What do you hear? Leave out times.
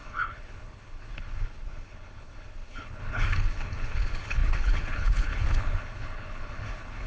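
Downhill mountain bike descending a dirt forest trail, heard from a camera riding with it: wind buffeting the microphone in uneven gusts of low rumble, over tyre noise on the dirt and scattered knocks and rattles from the bike over bumps.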